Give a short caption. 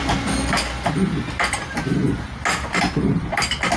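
Replacement cylinder head gasket and valve stem seals being handled in their plastic packaging: plastic crinkling and rustling, with many sharp clicks and small clinks of the seals inside the bag.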